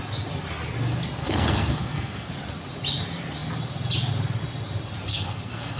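A flock of house sparrows and a rock pigeon flush off the ground together in a sudden burst of wing flaps about a second in. Short house sparrow chirps follow several times.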